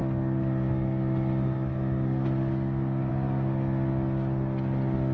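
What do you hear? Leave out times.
Outboard motor of a wooden pirogue running at a steady cruising speed, a constant engine drone, with wind buffeting the microphone.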